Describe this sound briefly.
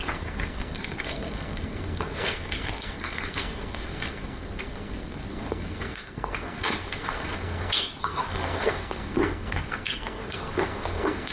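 Close-miked eating of a ripe, juicy Jamaican mango by hand: wet biting, sucking and chewing of the flesh off the fruit, with many short, sharp mouth clicks and smacks.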